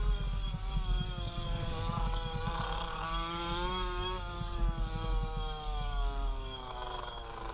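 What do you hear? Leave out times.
Small two-stroke engine of a Polini minimoto (pocket bike) at racing speed, its revs climbing along the straights and dropping back into the corners several times over.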